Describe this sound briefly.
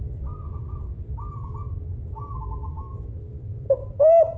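Spotted dove cooing.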